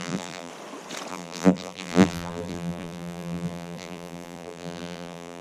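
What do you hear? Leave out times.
Fast river current rushing and rippling, with splashes from a brown trout moving in a landing net held in the water.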